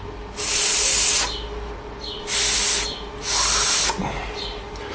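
Three breaths blown through a loose pump organ reed, each a short airy hiss with no note sounding: the reed fails to speak when blown by mouth.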